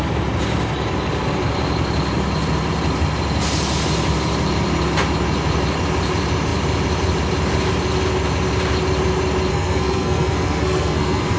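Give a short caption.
Caterpillar C13 diesel engine of a NABI 40-foot transit bus, heard from the rear of the cabin, running steadily.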